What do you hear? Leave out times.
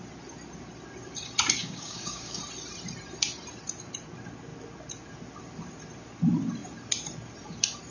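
Irregular sharp clicks and clinks from an electric drill and hand tools being handled on a steel checker-plate floor.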